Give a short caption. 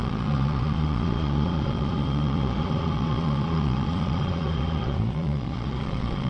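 Kubota M6060 tractor's diesel engine running with its revs rising and falling.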